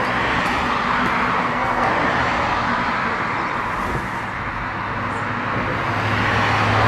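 Road traffic passing on a street, an even wash of car tyre and engine noise that swells and fades as vehicles go by. A steady low hum joins about two-thirds of the way through and grows louder.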